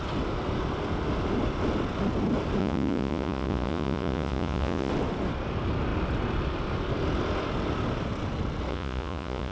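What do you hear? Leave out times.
Motorcycle riding along with its engine running under a steady rush of wind noise.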